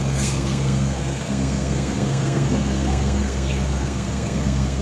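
Steady low mechanical hum of a motor running, with a brief scratch about half a second in.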